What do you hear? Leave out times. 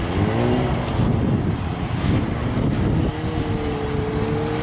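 Suzuki sportbike engine revving up and down over and over in short throttle bursts, its pitch rising and falling as the bike accelerates and slows through tight turns between cones.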